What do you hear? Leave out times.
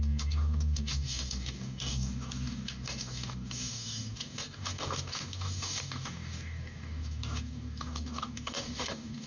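Post-it tape and paper masks being peeled off cardstock and handled, giving scattered small clicks and rustles over a low steady hum.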